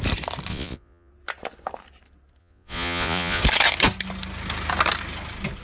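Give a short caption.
Toys and other objects crushed under a slowly rolling car tyre: plastic cracking, crunching and breaking in several separate bursts, with a car engine running low underneath at times.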